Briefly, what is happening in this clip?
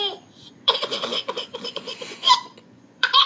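Baby laughing hysterically: high-pitched belly laughs and giggles in several long fits, broken by short pauses for breath.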